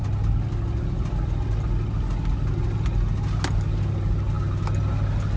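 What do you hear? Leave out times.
Toyota Land Cruiser 100's V8 engine running at low speed, heard from inside the cabin as it crawls over a rocky dirt track, with light rattles and knocks.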